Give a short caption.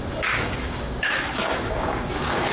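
Kitchen handling sounds as a salad is made in a plastic bowl and a clear plastic container is handled: several sharp plastic knocks with rustling in between.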